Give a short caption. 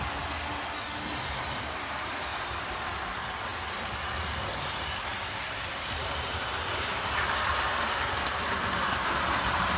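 Several Hornby OO gauge electric model trains running on the layout: a steady whirring hiss of small motors and wheels on the track.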